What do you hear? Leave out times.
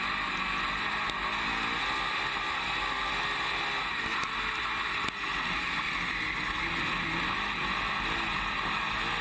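Dirt late model's V8 engine heard from inside the cockpit at racing speed, loud and continuous. Its pitch rises and falls again and again as the car accelerates and backs off around the oval, with wind and track noise under it.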